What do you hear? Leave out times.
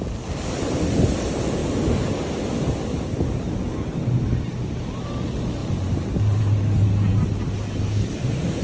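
Surf washing onto a sandy beach.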